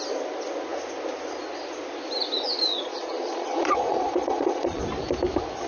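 Steady outdoor garden background with a few faint, high small-bird chirps, then a quick run of light, sharp taps about two-thirds of the way through.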